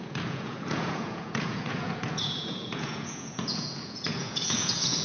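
Pickup basketball game on a hardwood gym floor: a basketball being dribbled and players' footfalls, with many short, high-pitched sneaker squeaks from about halfway through.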